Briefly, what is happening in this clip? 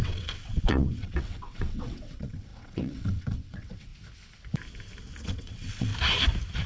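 Handling noise from tying up a mud crab on a boat's carpeted deck: irregular scuffs, clicks and knocks.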